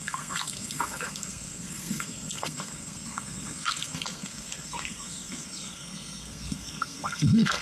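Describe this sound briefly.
Scattered splashes and drips of muddy water as rice seedlings are pushed into a flooded pond by hand, over a quiet outdoor background.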